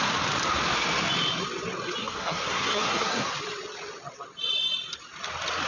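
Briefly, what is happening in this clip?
An engine runs steadily.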